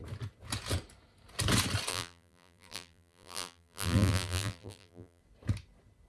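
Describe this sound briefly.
Someone rummaging through desk stationery supplies in search of a pen: scattered clicks, light clatter of pens and small objects, and rustling.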